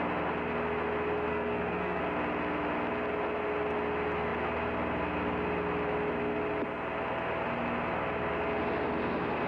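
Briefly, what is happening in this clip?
Steady static hiss from an open radio or broadcast line.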